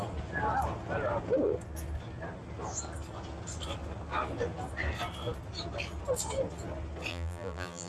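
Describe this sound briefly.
Close-up chewing of a bite of fried egg roll.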